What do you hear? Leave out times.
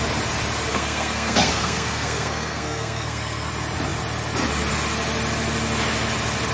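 Hydraulic scrap car shell baler running steadily through a pressing cycle, its lid and compression rams moving.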